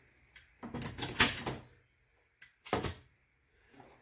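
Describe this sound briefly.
Handling noises from hands-on work.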